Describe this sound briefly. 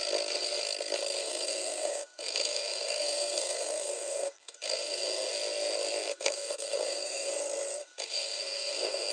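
Bowl gouge cutting a spinning green black walnut bowl blank on a wood lathe, a steady shaving noise over the running lathe. The cutting comes in stretches broken by abrupt stops.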